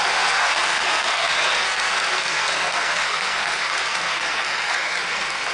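A large seated audience applauding steadily, the clapping easing off slightly near the end.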